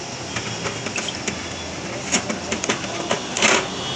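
Hands handling the plastic body of a new Epson L3110 printer and pulling off its blue packing tape: scattered light clicks and taps, with a louder short rasp about three and a half seconds in.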